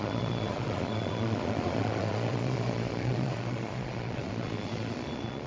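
Street traffic: a vehicle engine hums louder for a few seconds and then fades, over steady road noise. Short high beeps repeat now and then.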